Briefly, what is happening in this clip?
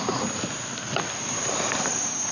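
Insects buzzing in a steady high-pitched chorus in a summer field, with a couple of short faint clicks.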